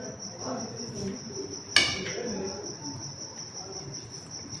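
A cricket trilling steadily in the background: a high, evenly pulsing chirp. A single sharp tap comes about two seconds in.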